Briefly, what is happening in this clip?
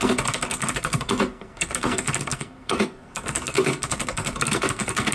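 Fast typing on a Motospeed CK80 keyboard with clicky optical Zeus silver switches and PBT keycaps: a quick run of keystrokes, quite noisy, like Cherry MX Blues.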